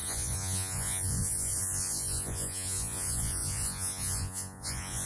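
Water from a garden hose hissing as it sprays onto bare soil, watering freshly sown seeds, with an uneven low rumble of wind on the microphone.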